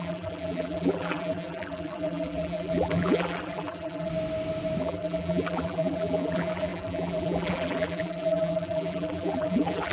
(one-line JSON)
{"title": "Saintes-Maries-de-la-Mer, Frankreich - Château d'Avignon en Camargue - Water bubbling in the canal, 'Le domaine des murmures # 1'", "date": "2014-08-14 14:08:00", "description": "Château d'Avignon en Camargue - Water bubbling in the canal, 'Le domaine des murmures # 1'.\nFrom July, 19th, to Octobre, 19th in 2014, there is a pretty fine sound art exhibiton at the Château d'Avignon en Camargue. Titled 'Le domaine des murmures # 1', several site-specific sound works turn the parc and some of the outbuildings into a pulsating soundscape. Visitors are invited to explore the works of twelve different artists.\nIn this particular recording, you will hear the sound of water bubbling in one of the canals, the drone of the water pump from the machine hall nearby, the chatter and laughter of some Italian visitors as well as the sonic contributions of several unidentified crickets, and, in the distance, perhaps some sounds from art works by Julien Clauss, Emma Dusong, Arno Fabre, Franck Lesbros, and, last but not least, the total absence of sound from a silent installation by Emmanuel Lagarrigue in the machine hall.\n[Hi-MD-recorder Sony MZ-NH900, Beyerdynamic MCE 82]", "latitude": "43.56", "longitude": "4.41", "altitude": "9", "timezone": "Europe/Paris"}